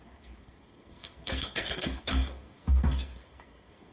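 A deck of oracle cards being handled: a quick, irregular run of clicks and taps as the cards are picked up and knocked together, from about a second in to just past three seconds.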